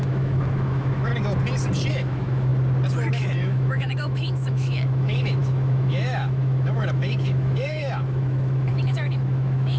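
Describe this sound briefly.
Steady low drone of a car's engine and road noise heard inside the moving cabin, with indistinct voices over it.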